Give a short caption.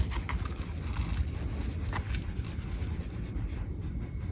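A hand stroking and rubbing a Shiba Inu's head fur.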